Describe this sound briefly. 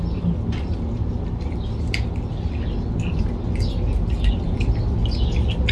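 Cats chewing raw chicken, a stream of short wet clicks and smacks, with small birds chirping now and then.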